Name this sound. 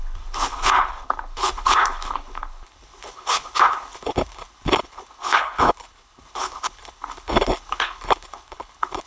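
kitchen knife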